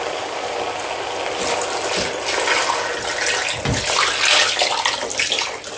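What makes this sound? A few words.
pouring water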